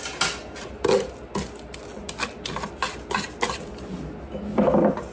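Wooden spoon knocking and scraping against a stainless steel strainer as thawed blackberries are pressed through it to hold back the seeds: a run of irregular clicks and taps, with a louder knock near the end.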